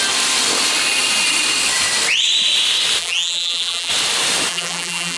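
Two loud, high whistle blasts about a second apart, each sweeping up at the start and then held briefly. Behind them is the steady wash of a swimmer splashing and the noise of an indoor pool hall.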